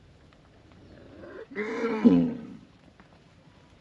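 A cow mooing once, about a second in: one long, low call that drops in pitch near its end.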